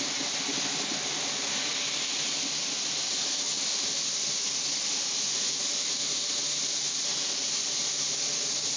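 Flour-mill machinery running steadily: a dense, even hiss with a faint low hum beneath it.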